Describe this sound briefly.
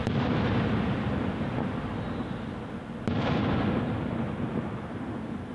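Aerial firework shells bursting.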